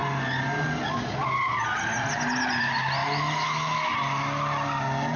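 Cars drifting on asphalt: tyres squealing and skidding continuously over engines revving up and down.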